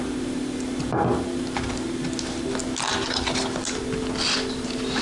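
A small cardboard box being handled and opened: a sharp knock about a second in, then scraping and rustling of the cardboard flap around three seconds in and again near the end, over a faint steady hum.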